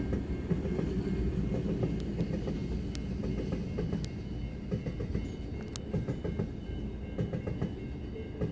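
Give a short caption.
Diesel-hauled grain freight train passing a level crossing.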